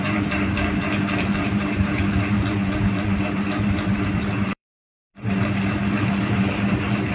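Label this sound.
machine hum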